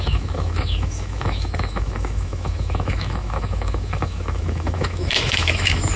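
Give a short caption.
Dry twigs crackling faintly as a small kindling fire catches.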